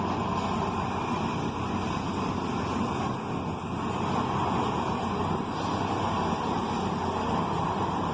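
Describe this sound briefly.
Diesel engine of a Plasser India 08-475 Unimat 4S track tamping machine running steadily close by.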